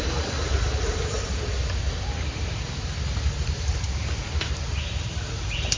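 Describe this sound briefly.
Outdoor ambience.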